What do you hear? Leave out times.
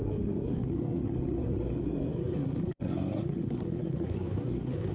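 Sport quad engine running steadily while riding.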